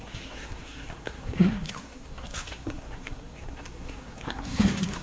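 Close-miked chewing of a bitten-off mouthful of sausage: soft wet mouth clicks and smacks, with a couple of brief low muffled mouth sounds.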